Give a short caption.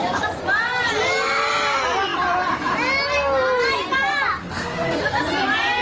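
A group of children's voices calling out and chattering together.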